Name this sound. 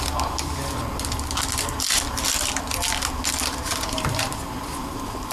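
card pack wrapper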